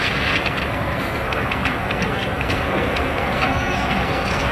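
A train rolling by on the rails: a steady rumble with scattered wheel clicks, slowly growing louder.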